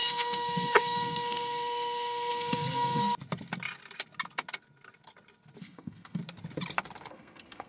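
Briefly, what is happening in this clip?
Scattered knocks and clatter of tools and tiles being handled.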